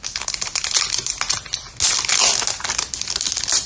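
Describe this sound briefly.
Foil trading-card pack being torn open by hand.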